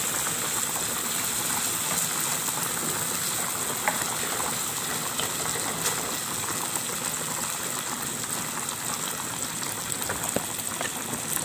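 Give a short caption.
A pot boiling on a gas stove with a steady bubbling hiss, and a few light clicks over it.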